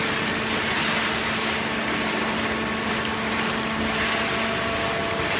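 Hydraulic horizontal paper baler running: a steady mechanical hum with a constant whine over broad machine noise.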